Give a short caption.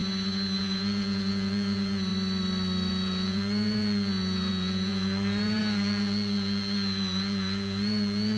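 Electric motors and propellers of an X550AIOP quadcopter humming steadily in flight, with a high whine over the hum, heard from on board.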